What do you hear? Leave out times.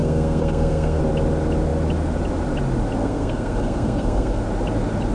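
Car engine and tyre noise heard from inside the cabin while driving.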